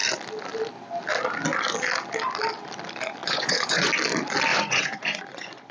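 Loose buttons clattering and clicking as a hand rummages through them, in irregular bursts that die away near the end.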